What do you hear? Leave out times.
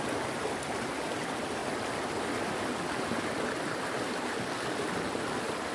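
Rocky forest stream rushing over boulders.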